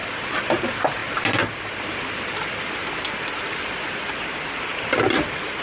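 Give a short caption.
Steady rushing of a nearby river, with a dozen or so short knocks and clicks at uneven intervals.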